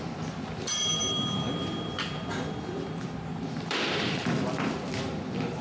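A bell struck about a second in and ringing on, struck again a little over a second later. Then a sharp clash of practice longswords meeting, followed by a few lighter knocks.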